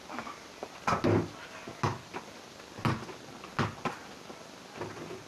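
An inflated football thrown at a basketball hoop: a quick double knock as it strikes the hoop, the loudest sound, then single knocks about a second apart as it bounces on paving slabs.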